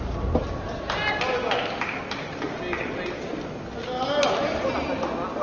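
Badminton rally ending: a racket striking the shuttlecock at the start and another sharp hit about half a second in, followed by voices and calls echoing in the sports hall.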